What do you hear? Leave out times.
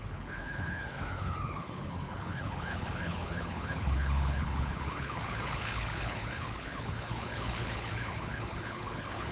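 Sirens on a slow convoy of security-patrol and emergency vehicles driving past.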